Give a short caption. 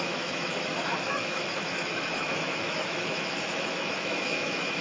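Airbus A320 jet noise on the ramp during pushback.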